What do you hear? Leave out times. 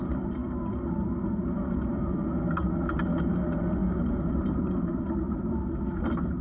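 Inside the cabin of a Škoda Felicia rally car on the move: engine running with revs rising and falling.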